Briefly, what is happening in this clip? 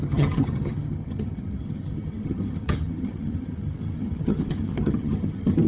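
Hands working a toaster oven's metal body and its insulation: scattered clicks, knocks and rustles.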